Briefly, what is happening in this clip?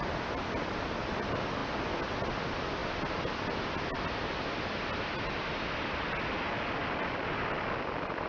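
K360 high-power rocket motor burning, heard from aboard the climbing rocket: a loud, steady rushing noise with wind over the airframe.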